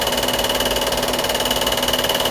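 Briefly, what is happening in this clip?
Steady mechanical whir and hiss with a few constant hum tones, unchanged across the picture's scene cuts: background noise on an old silent film's soundtrack, not a sound from the scene.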